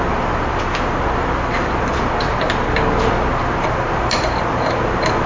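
Sparse, sharp metal clicks and taps as a steel workpiece and parallel are seated against the hardened jaws of a milling vise and the vise is clamped by hand, the loudest click about four seconds in. A steady low background noise runs underneath.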